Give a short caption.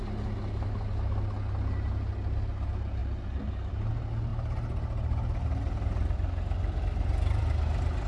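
Heavy diesel engine running under working load.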